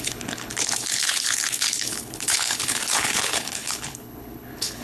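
The silvery foil wrapper of an O-Pee-Chee Platinum hockey card pack being torn open and crinkled by hand. A dense crackling runs for about four seconds, then stops.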